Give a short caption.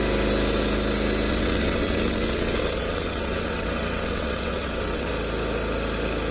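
Portable band sawmill running steadily: its engine and turning band blade.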